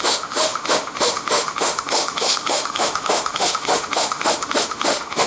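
Trigger-pump EVO oil sprayer pulled in quick succession, each pull a short hiss of oil mist, about three a second.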